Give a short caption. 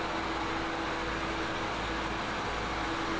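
Steady machine drone with a rushing noise and a constant hum tone, from the flood pump station's pumps running.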